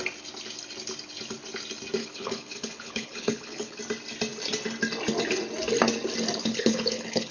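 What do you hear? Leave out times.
Vodka being poured from its bottle into a glass jar packed with cherries and sugar.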